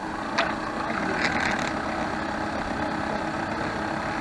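Small model-boat motor running with a steady hum, heard close up, with a short sharp sound about half a second in and a brief louder patch around a second and a half.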